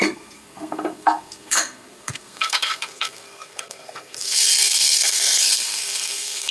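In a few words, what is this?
frying pan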